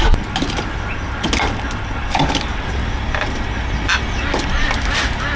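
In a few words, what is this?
goose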